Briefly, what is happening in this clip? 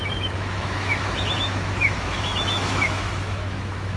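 Gentle ocean waves washing onto a sandy beach in a steady surf wash, under a steady low hum.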